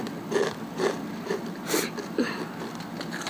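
Takis rolled tortilla chips being chewed with the mouth closed close to the microphone: irregular crunches at about two a second, one louder crunch about one and a half seconds in.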